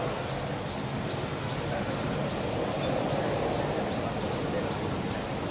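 Steady outdoor ambience with a faint high chirp repeating about three times a second.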